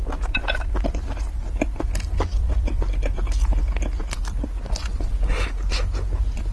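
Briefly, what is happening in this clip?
Close-miked biting and chewing of a crisp fried pastry roll with a sausage inside: many small crunches and mouth clicks scattered throughout, over a steady low hum.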